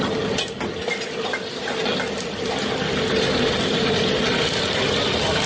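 Metal spatula clinking and scraping against a steel wok over a gas burner, then oil sizzling louder for a couple of seconds from about halfway in, over a steady low hum.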